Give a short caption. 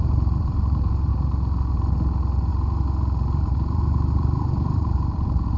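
Motorcycle engine running under way on a wet road, a heavy low drone.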